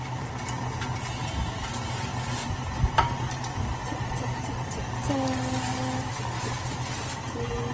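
KitchenAid stand mixer running with its meat grinder attachment, a steady motor hum as strips of raw meat are fed in and ground. A single sharp knock about two and a half seconds in.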